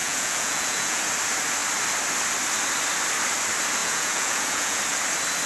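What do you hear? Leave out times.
Small rocky stream rushing over stones: a steady, even rush of water.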